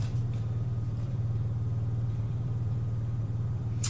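A steady, low mechanical hum.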